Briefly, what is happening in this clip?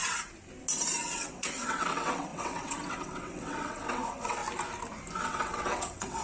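Slotted metal spoon stirring a thin kadhi in an aluminium kadhai.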